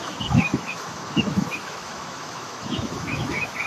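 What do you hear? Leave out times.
Small birds chirping in short, high notes scattered through.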